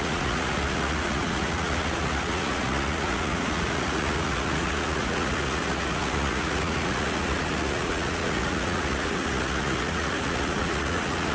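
Niagara River rapids: a steady, loud rush of whitewater pouring over ledges and rocks.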